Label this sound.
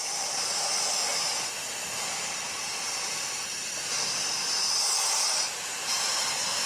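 steam locomotive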